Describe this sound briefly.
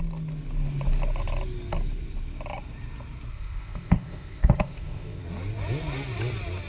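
Low rumble of engines and road traffic around a motorcycle that has just crashed.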